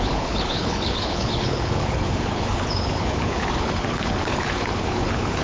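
Woodland ambience: faint birds calling, short high notes that dip and level off, with a quick run of chirps about half a second in, over a steady low background hum and a few faint ticks.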